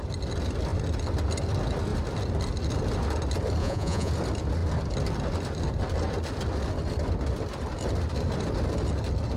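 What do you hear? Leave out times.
Empty steel barrel rolling on a hard floor: a steady low rumble, full of small rattles and knocks.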